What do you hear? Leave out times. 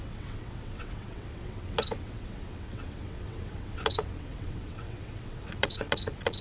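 Futaba FC-28 radio transmitter giving short high beeps as its keys are pressed to program a setting.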